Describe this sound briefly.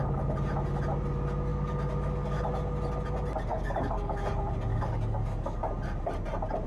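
Tow truck engine running steadily while pulling a car across beach sand on a tow rope, its pitch shifting a little now and then.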